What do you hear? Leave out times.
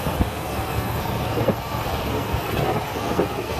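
Steady drive noise inside a vehicle cruising along a highway: a constant low engine hum under tyre and wind rush.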